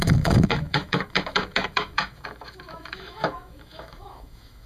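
Hands knocking and fumbling against the camera close to its microphone: a fast run of sharp taps for about two seconds, then a few scattered knocks that die away.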